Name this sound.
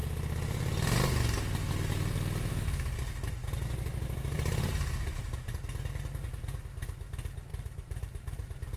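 motorcycle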